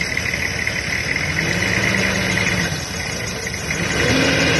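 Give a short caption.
Engine of a 4x4 truck working slowly along a muddy track at a distance.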